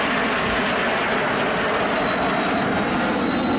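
Twin Turbomeca Marboré turbojets of a formation of Fouga Magister jets flying past: a loud, steady jet rush with a high whine slowly falling in pitch.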